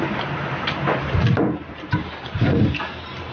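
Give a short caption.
Mealtime handling noises at a table.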